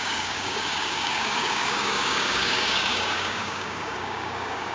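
A motor vehicle driving past, its engine and tyre noise swelling to a peak about three seconds in and then fading.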